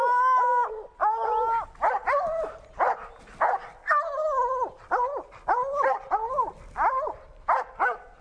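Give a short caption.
Hunting hounds baying at a mountain lion they have treed, a steady run of loud pitched bawls and barks, one after another.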